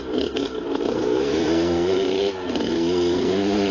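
Kawasaki KX65's two-stroke single-cylinder engine revving up and down under throttle while riding, with a short drop in revs about two and a half seconds in.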